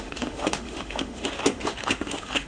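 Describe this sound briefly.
Close-miked eating: chewing and slurping black-bean-sauce noodles and sticky sauced boneless fried chicken, a dense run of wet smacks, clicks and crackles.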